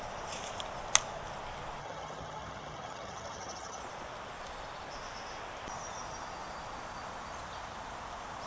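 Lakeside ambience: a steady background hiss with faint high chirping of small birds scattered throughout, and a single sharp click about half a second in.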